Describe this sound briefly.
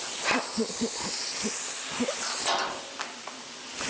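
Food sizzling and hissing on a hot flat-top hibachi griddle, with scattered short clinks of a metal spatula on the steel.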